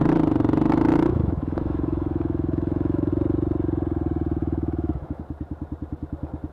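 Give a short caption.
Trail dirt bike's engine revving up and down as it is ridden.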